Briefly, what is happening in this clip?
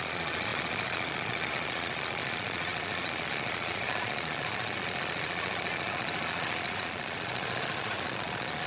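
A boat's engine running steadily under way, with the rush of water along the hull.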